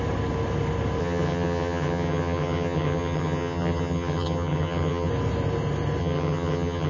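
Steady low hum of an idling vehicle, with a faint steady high whine over it that stops near the end.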